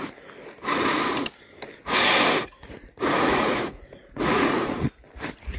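A person blowing hard and repeatedly on a small wood fire to feed it air: four long, forceful blows about a second apart, with quieter breaths between.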